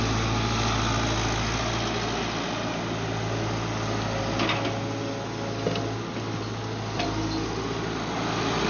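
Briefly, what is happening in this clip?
Tata Hitachi EX70 excavator's diesel engine running steadily as it digs, with a few sharp clanks of the steel bucket striking stones.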